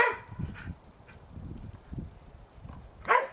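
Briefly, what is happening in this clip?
Border Collie barking.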